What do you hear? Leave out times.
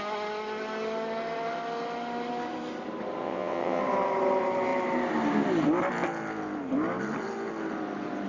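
Endurance racing cars, a Le Mans prototype and Porsche 911 GT racers, running at racing speed one after another: engine notes rising and falling repeatedly through gear changes as each car passes.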